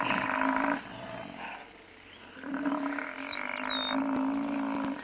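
Water buffalo calling twice in long, low calls, the second lasting about two and a half seconds.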